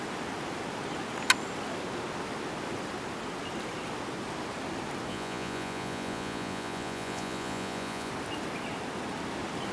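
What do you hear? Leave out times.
Steady wash of sea surf on a beach, with a few sharp clicks.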